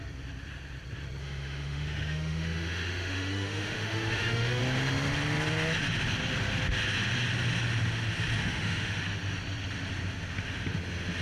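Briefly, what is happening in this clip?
Suzuki GSX-R1000 K8's inline-four engine running at road speed, with wind rushing over the microphone.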